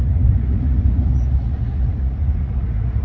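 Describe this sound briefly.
Steady low rumble of diesel semi-truck engines idling and moving around a truck stop.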